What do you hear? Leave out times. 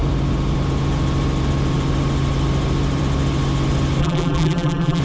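Helicopter in flight: a steady, unchanging drone of rotor and turbine with a constant low hum.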